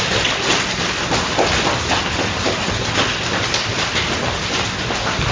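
A group of people slapping their thighs with open hands, unsynchronised: a dense, uneven stream of light slaps.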